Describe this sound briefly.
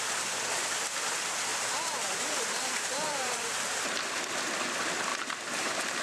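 Steady rush and splash of water as a stocking truck's tank is flushed out, live trout and water pouring down a chute into the lake.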